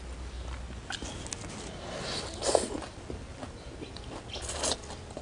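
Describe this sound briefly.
Close-miked eating: a metal fork and spoon clinking and scraping on a plate, with chewing of noodles. Mostly scattered short clicks.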